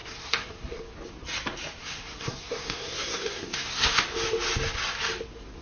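Large dressmaker's shears cutting through fabric on a table, a series of faint rasping strokes as the blades close through the cloth.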